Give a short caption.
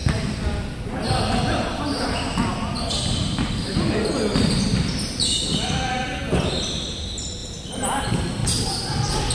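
Basketball game on a hardwood court: the ball bouncing repeatedly, sneakers squeaking in short high chirps, and players calling out, all echoing in a large gym.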